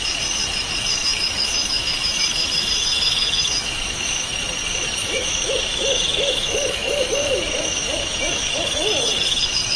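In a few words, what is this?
insects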